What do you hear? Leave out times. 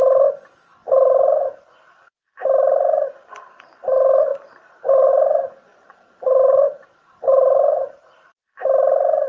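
Spotted dove (tekukur) cooing as a bird-lure call.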